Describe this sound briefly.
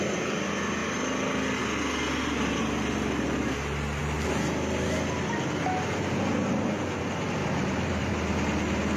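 Diesel machinery of a truck-mounted water well drilling rig running steadily: a loud, even low drone with broad mechanical noise over it.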